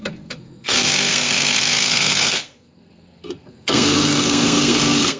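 Cordless impact wrench hammering on a bolt under a car, in two loud bursts of about a second and a half each, with a few small clicks between them.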